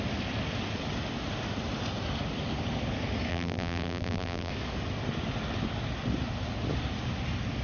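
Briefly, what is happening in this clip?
Steady city street noise: traffic hissing on wet roads, with wind rumbling on the microphone.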